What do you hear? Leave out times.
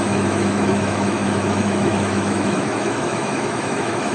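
Zanussi front-loading washing machine humming steadily with a strong low tone while the drum stands still. This is typical of the drain pump running.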